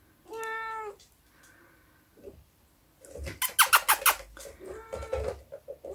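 Minuet kittens meowing: a high call about half a second in and two more in the second half. In the middle comes a loud run of rapid plastic clicks and clatter as a kitten bats at the balls in an orange tower ball-track toy.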